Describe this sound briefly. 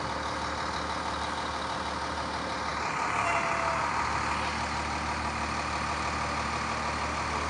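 School bus diesel engine running close by.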